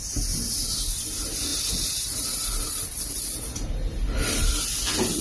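Leaf razor with Personna Platinum blades rasping through lather and stubble on a shaved scalp, quiet scraping strokes against the grain, with a brief pause about four seconds in.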